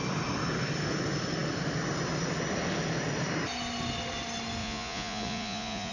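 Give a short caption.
Twin jet engines of an F/A-18 Hornet running at taxi power: a loud rushing noise with high whines that slowly fall in pitch as the jet rolls past.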